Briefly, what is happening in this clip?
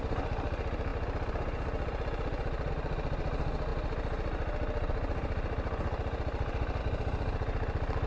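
BMW G310GS motorcycle's single-cylinder engine running steadily as the bike is ridden along a sandy dirt track.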